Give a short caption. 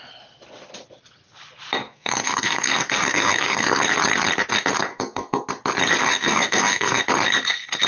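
Stone molcajete being scraped and knocked with its pestle to get the last bits of ground ingredients out into a copper pot.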